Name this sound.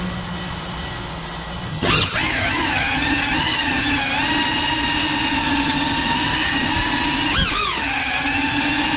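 FPV drone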